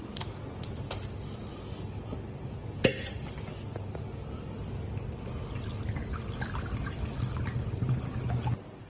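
Clear liquor in a glass bottle: a sharp click as the cap comes off, then the liquor poured in a stream into a small bowl, the pour stopping shortly before the end.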